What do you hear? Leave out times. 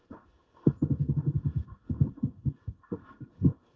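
Computer keyboard typing and clicks picked up close by the microphone: a string of short low thumps and knocks.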